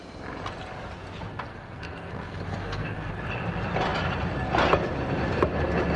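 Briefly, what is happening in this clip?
Fremantle Municipal Tramways electric tram No. 29 passing on its track. A low hum from its motors and running gear swells as it comes by and fades as it moves away.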